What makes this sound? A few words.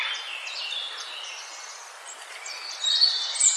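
songbird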